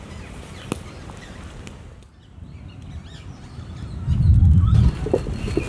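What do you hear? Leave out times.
A stone roller grinds mustard seeds on a flat Sri Lankan grinding stone (miris gala).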